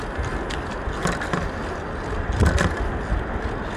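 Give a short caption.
City street ambience: a steady background of traffic noise, broken by scattered low thumps and a few sharper knocks.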